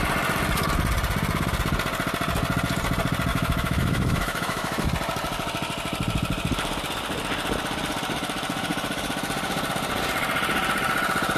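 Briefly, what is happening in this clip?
Honda FJ500 DLX tiller's small single-cylinder four-stroke engine running steadily as its spring tines dig through the soil.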